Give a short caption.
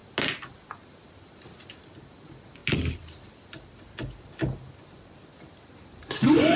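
Sharp snips and clicks of side cutters and plastic tubing being handled.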